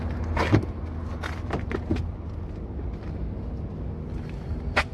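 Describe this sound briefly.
A Ford's driver door being opened and someone climbing in.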